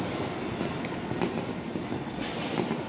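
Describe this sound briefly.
Fireworks and firecrackers going off all across a city at once, a dense rolling rumble of many distant bangs and crackles.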